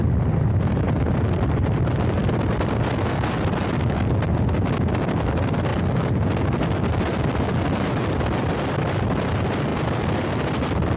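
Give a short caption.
Heavy wind rush buffeting the microphone on a moving motorcycle, with engine and road noise mixed underneath, steady throughout.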